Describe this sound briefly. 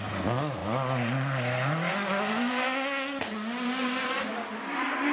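Peugeot 306 Maxi rally cars' naturally aspirated four-cylinder engines revving hard. The pitch climbs and drops again and again as the cars accelerate and slow for corners.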